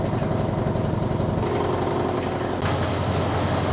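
Tea-processing machinery running steadily: a low mechanical rumble with a fast throb underneath. The sound shifts in character twice, about one and a half seconds in and again near three seconds.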